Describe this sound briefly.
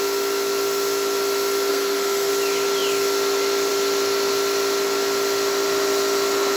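Small birds chirping, with a few light knocks.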